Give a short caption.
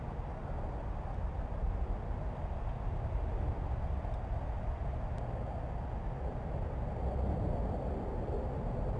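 Wind buffeting the microphone: a steady low rumble that swells and eases.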